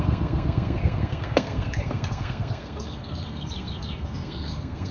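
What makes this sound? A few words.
motorcycle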